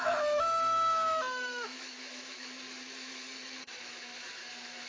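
Electric countertop blender with a glass jar grinding shallots, garlic, candlenuts and turmeric into a spice paste. It starts loud with a whine that shifts and drops in pitch as the chunks break up, then settles into a quieter, steady run after about two seconds once the paste is smooth.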